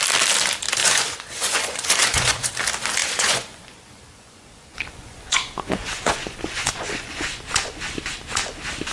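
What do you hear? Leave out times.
A plastic bag of cotton pads crinkling at length as hands handle it and pull pads out, with sharp crunchy clicks of ASMR-style chewing before and after.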